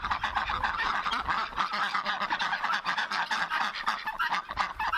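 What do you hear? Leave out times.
A mixed flock of farmyard poultry, Pekin ducks among them, calling nonstop in a dense, overlapping chorus.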